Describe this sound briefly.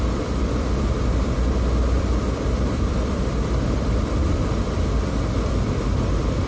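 Steady low rumble of a car driving: engine and tyre noise on the road.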